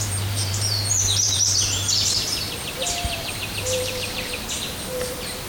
Trail, Ouabache State Park, Bluffton, IN, USA (recording by Mike Geglio) - Birds and insects on Trail 1, Ouabache State Park, Bluffton, IN, USA (recording by Mike Geglio)
Audio recorded by Mike Geglio. Birds and insects on Trail 1 at Ouabache State Park. Recorded at an Arts in the Parks Soundscape workshop at Ouabache State Park, Bluffton, IN. Sponsored by the Indiana Arts Commission and the Indiana Department of Natural Resources.
Indiana, USA, 21 July 2019